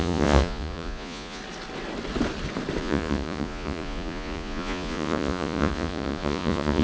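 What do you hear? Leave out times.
Mountain bike riding over a rough trail.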